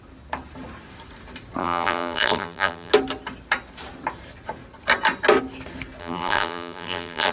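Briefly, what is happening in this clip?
Hand wrench working a long, rusted bolt that holds the brake cable on a rear axle.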